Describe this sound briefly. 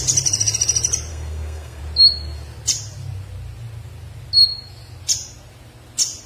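Male Van Hasselt's sunbird (the 'konin' of Indonesian bird-keepers) singing in its cage.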